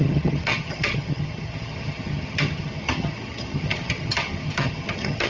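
Metal fork and spoon clinking against a ceramic plate, about eight sharp clinks at irregular spacing, with chewing and eating noises from close to the mouth in between.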